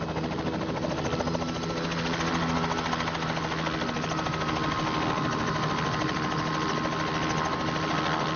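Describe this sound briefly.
Robinson R66 turbine helicopter landing: a steady chop of the main rotor blades with the turbine running as it comes in and hovers.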